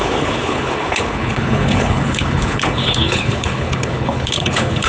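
Scattered clicks and light metallic clinks from hands handling parts in a car's engine bay, one with a brief ringing note about three seconds in, over a steady low hum.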